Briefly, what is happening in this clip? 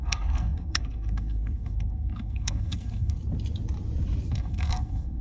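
Ice cubes clicking and rattling in a plastic cup of iced drink as the straw is worked around and sipped: many small irregular ticks over a low steady rumble.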